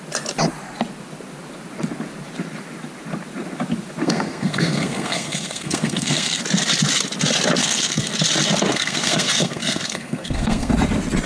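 Handling noise: a few sharp clicks, then a longer stretch of rustling and scraping peppered with small clicks, and a low rumble near the end.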